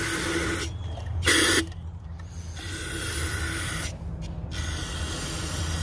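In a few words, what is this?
aerosol spray can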